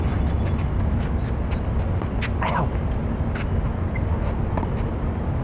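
Tennis ball struck by a racket: one sharp crack about two seconds in, followed by a short scuffing burst, and a fainter second hit about four and a half seconds in, over a steady low background rumble.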